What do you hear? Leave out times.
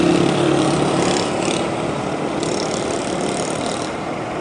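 Motor vehicle engine running with road noise.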